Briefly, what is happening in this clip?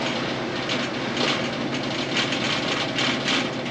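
Quarter-inch copper tubing being pushed through the hole in a copper mounting plate, scraping and ticking against the edge in many short strokes over a steady low hum.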